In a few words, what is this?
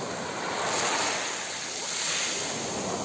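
sea waves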